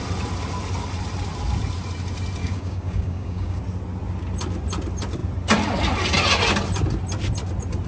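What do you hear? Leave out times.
Pontiac Trans Am's original V8 engine running, with several louder stretches as it is revved. The owners call the original engine tired.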